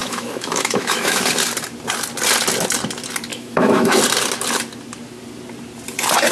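Parchment paper crinkling while a kitchen knife cuts and scrapes brownies in a parchment-lined metal baking pan, in irregular rustling bursts with a sharper clatter about three and a half seconds in.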